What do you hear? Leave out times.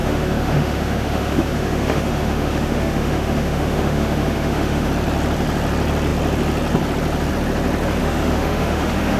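UTB 445 four-wheel-drive tractor's diesel engine running steadily.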